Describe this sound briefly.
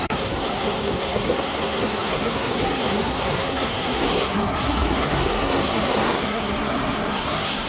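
Waterfall pouring down a rock face close by: a steady, unbroken rush of falling water.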